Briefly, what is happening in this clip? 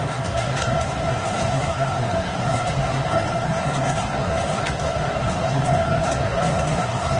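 Lennox SLP98UHV variable-capacity condensing gas furnace running at full fire: a steady low rumble of burner and moving air with a steady whine.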